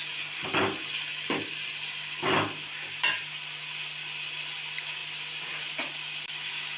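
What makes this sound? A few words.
frying food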